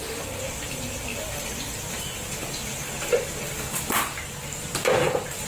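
Stovetop cooking sounds: a steady low hiss with four short, sharp clicks or knocks in the second half, the loudest about five seconds in.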